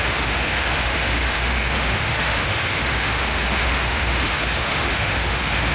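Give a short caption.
Water cascading from a tiered stone fountain into its basin, a steady splashing rush.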